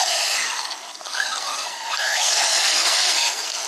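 Arrma Typhon RC buggy's brushless electric motor whining as it is driven on a 5S battery setup, the pitch wavering and then rising sharply about two seconds in as it accelerates. A loud burst of gritty tyre noise on rocky ground follows, the loudest part, and drops away shortly before the end.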